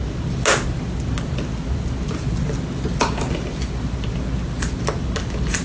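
A few sharp clicks and taps from a Blu-ray Steelbook case being handled. The loudest comes about a second in, another around three seconds, and a few lighter ones close together near the end.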